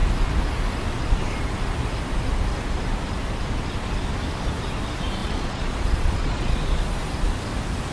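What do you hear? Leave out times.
Wind blowing across an open grain field: a steady rustling hiss, with a low rumble of wind buffeting the microphone that swells in gusts.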